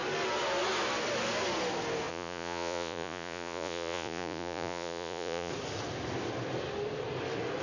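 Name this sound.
race car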